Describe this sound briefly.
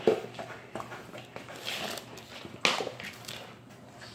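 Chocolate Labrador chewing and crunching hard dog biscuits and licking crumbs off the floor, in irregular bouts of crunching separated by short pauses.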